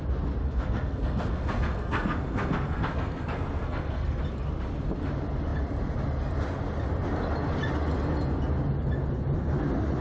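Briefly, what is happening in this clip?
Freight train's flatcars rolling past right beside the track: a loud, steady rumble of steel wheels on rail.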